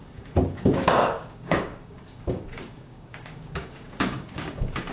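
Floor-to-ceiling corner shower rack being wedged into place between floor and ceiling: a string of knocks and rattles from the pole and shelves, several in quick succession in the first two seconds, then a few more spaced out.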